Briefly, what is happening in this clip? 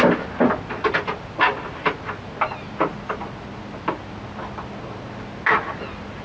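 Scattered metallic clinks and knocks of hand tools and parts being worked loose and handled at a truck's front end.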